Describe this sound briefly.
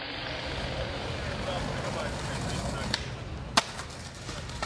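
Skateboard sounds.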